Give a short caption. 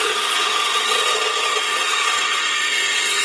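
Bench grinder wheel grinding a forged steel blade, a steady harsh grinding over the grinder motor's hum, as an edge is put on a hardy cut-off tool.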